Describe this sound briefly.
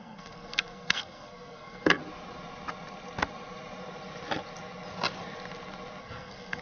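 Kitchen knife cutting raw meat on a wooden board.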